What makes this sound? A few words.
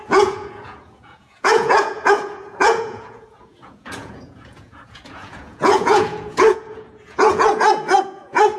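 dog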